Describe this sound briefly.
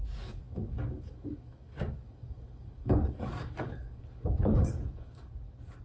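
Wooden stick scraping and smoothing body filler over a patch in a particleboard cabinet floor: a few faint, short scraping strokes.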